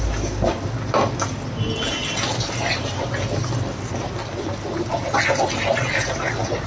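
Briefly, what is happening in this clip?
Wooden spatula stirring and scraping thick, sticky wheat-and-jaggery halwa around a metal kadai: soft wet squelches and scattered light knocks of the spatula against the pan.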